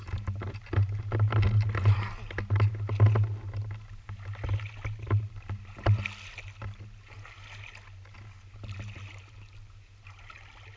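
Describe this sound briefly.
Boots wading through a shallow creek, the water sloshing and splashing in irregular bursts with each step.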